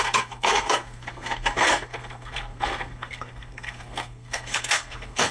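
Plastic Nerf-style foam-dart blasters being cocked and handled: a series of sharp, irregular plastic clacks and clicks, bunched at the start, about one and a half seconds in and near the end.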